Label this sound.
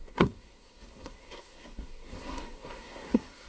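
car door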